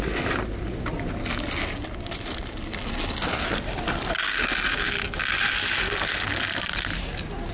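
Clear plastic bag of dry cat food crinkling as kibble is poured onto a plastic plate, starting suddenly about halfway through and lasting a couple of seconds.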